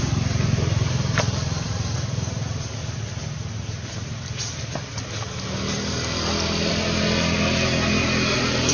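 A motor vehicle engine running steadily with a low drone. A higher engine note joins about six seconds in, and the sound grows a little louder towards the end.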